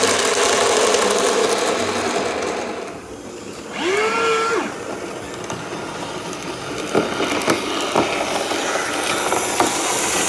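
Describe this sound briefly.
Märklin miniclub Z-gauge model trains running on the layout: a steady, rattling whir of tiny motors and wheels on the track, rising and falling as trains pass.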